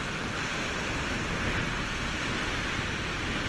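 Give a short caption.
Helicopter in flight heard from inside the cabin.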